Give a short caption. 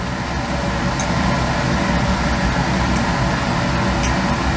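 Steady hum of laboratory ventilation, with scattered light clicks and taps of a metal spatula and glassware as granular sodium sulfate drying agent is spooned into a glass flask.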